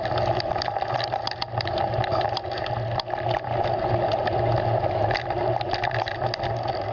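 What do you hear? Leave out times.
A vehicle riding a rough dirt trail, heard from a camera mounted on it: a steady drone with frequent clatters and knocks from the bumps.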